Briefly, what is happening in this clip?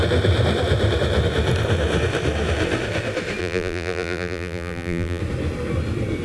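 AM radio static from a GE Superadio tuned to 1700 kHz, a steady rushing, crackling noise with the weak long-distance station barely coming through.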